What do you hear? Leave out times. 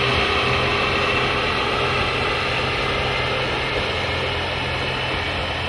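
Diesel railcar of the AN-8800 series running past slowly, its engine humming with wheel and rail noise. It grows louder as the car draws level and fades gradually as it moves away.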